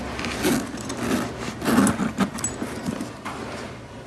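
A leather crossbody tote being handled: rustling and soft knocks of the leather with a few light metal clinks from the strap's clasp hardware, irregular and at a moderate level.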